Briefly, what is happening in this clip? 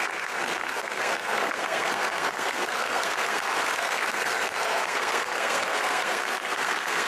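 Theatre audience applauding steadily, a dense patter of many hands clapping.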